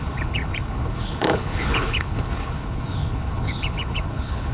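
Ducklings peeping: short, high peeps in little runs of three or four. A brief thump about one and a half seconds in.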